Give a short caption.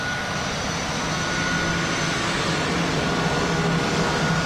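Pilatus PC-9's single PT6A turboprop engine running at taxi power: a steady propeller drone with a high turbine whine.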